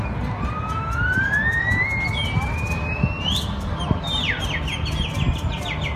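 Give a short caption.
Distant siren.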